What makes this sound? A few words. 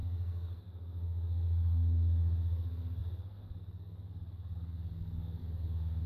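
wind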